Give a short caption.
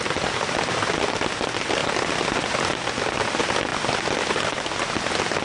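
Heavy rain falling steadily on the tent, a dense, even patter of drops.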